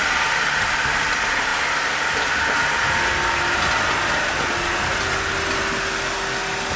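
Engines of Land Rover off-roaders running steadily in a fast mountain river, under the constant loud rush of the water around their wheels.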